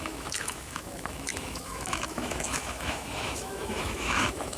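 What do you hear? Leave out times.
A person chewing mouthfuls of rice and fried egg while fingers mix rice on a steel plate, with a scattering of short sharp clicks.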